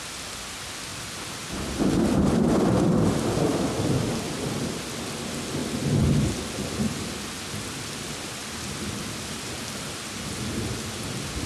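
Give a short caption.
Thunder rolling over steady rain.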